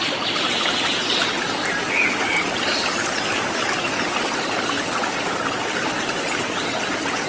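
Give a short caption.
Stream flowing with a steady babble, with birds chirping now and then above it in short scattered calls.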